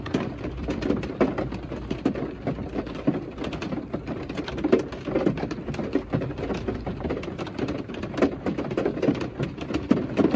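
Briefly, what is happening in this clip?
Rain falling on a parked car, heard from inside the cabin as a dense, steady spatter of drops.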